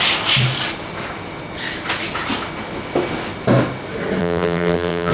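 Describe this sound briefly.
Rustling as hands handle a dead cock pheasant's feathers.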